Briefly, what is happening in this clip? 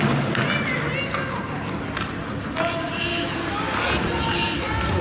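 Ice hockey in play in an echoing rink: scattered sharp clacks of sticks and puck on the ice and boards, over distant shouts and voices from players and spectators.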